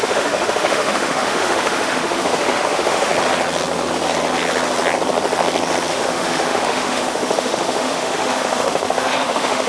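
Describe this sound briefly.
Medical helicopter's engine and rotor running steadily, slowly getting a little quieter.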